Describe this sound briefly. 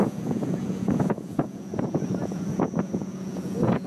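Wind buffeting the microphone in frequent hard gusts over the steady hum of a boat's engine, with rough water churning along the hull.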